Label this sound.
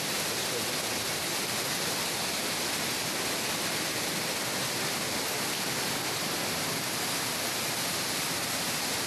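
waterfall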